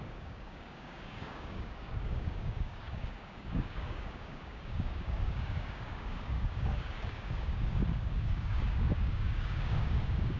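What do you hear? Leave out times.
Wind buffeting the microphone in uneven gusts, over a steady hiss of small waves washing onto a sandy shore.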